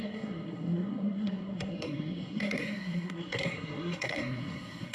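Light metallic clinks and taps of hand tools against a small steel part clamped in a bench vise, each with a brief ring. They come in four short clusters in the second half.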